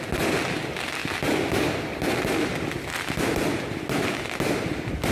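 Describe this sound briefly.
Aerial fireworks display.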